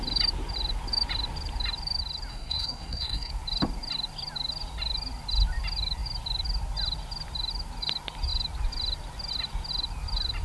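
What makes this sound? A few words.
insect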